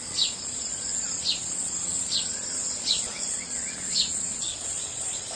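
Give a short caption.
Countryside ambience at dusk: a steady high-pitched insect drone.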